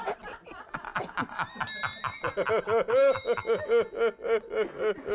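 Two men laughing hard in a rapid run of pitched, gasping pulses that peaks about two and a half seconds in. A high ringing tone starts about one and a half seconds in.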